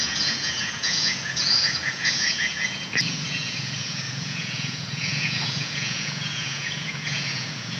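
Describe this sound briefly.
Outdoor ambience of insects and birds chirping.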